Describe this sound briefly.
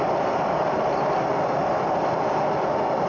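Propane-fired furnace burner running steadily, a loud even rush of gas flame with no change in level.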